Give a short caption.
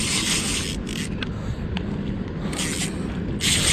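Spinning fishing reel clicking and whirring in several bursts while a snagged mullet is played on the line.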